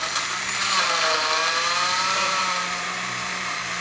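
Countertop blender running, crushing ice with banana, apple, kiwi and mint into a smooth purée. The motor's pitch dips and rises in the first half, then it runs steady.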